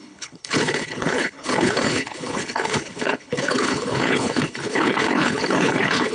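Electric ice shaver grating a frozen block of chocolate ice-cream mix: a loud, rough grinding that wavers as the block is pushed against the blade. It pauses briefly at the very start, then runs on.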